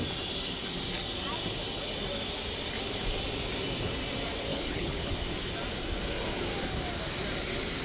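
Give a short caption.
Austerity 0-6-0 saddle tank steam locomotive running slowly past alongside the coaches during its run-round.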